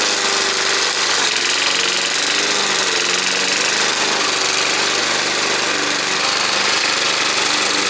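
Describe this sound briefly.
Petrol engine of a Sabo rotary lawn mower running steadily while the mower cuts grass, its pitch wavering slightly as the load changes.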